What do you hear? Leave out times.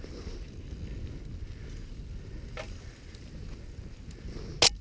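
Mountain bike rolling fast down a forest dirt singletrack: a steady low rumble of tyres and bike.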